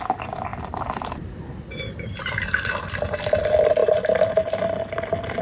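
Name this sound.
pouring liquid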